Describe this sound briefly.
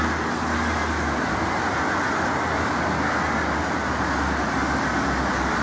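Steady road traffic noise.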